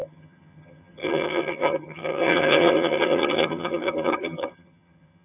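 A tree swallow shuffling and scraping in its pine-needle nest inside a wooden nest box: a loud, rapid rattling scrape starting about a second in and stopping suddenly about three and a half seconds later.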